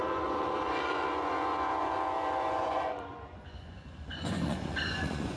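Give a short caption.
Amtrak passenger train passing at speed.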